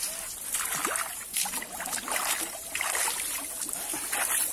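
Shallow pond water splashing and sloshing in irregular bursts as a large fish is dipped and swished in it, with wading steps in the shallows.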